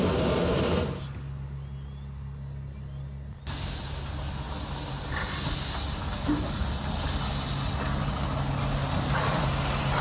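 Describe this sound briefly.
Narrow-gauge steam locomotive hissing steam steadily at close range.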